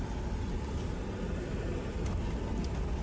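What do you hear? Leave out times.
Inside the cab of a Ford F-150 pickup crawling along a dirt off-road trail: a steady low rumble of engine and tyres, broken by a few bumps and knocks.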